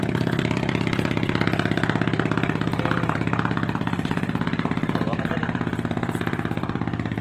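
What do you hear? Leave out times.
Small engine idling steadily, with an even, fast low pulse.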